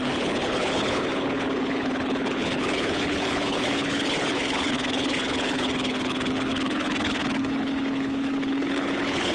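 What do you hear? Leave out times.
Chevy 350 small-block V8 on open tube headers running loud and steady, just caught on its first start after a rebuild.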